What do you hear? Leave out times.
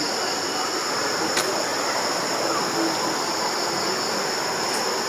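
Steady, high-pitched chorus of insects droning without a break.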